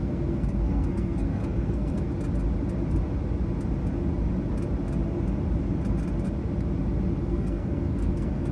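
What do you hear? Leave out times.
Airliner cabin noise as the plane taxis after landing: a steady low rumble from the engines and the rolling aircraft, unchanging throughout.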